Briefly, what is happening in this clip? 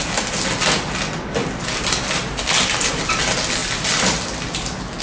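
Cardboard advent calendar door being worked open by hand and a small item in a crinkly plastic wrapper pulled out: an irregular run of rustling, crinkling and small clicks.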